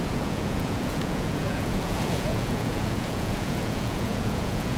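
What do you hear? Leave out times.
Ice-choked river in flood: broken ice and meltwater surging downstream after an ice jam has let go, making a steady rushing noise.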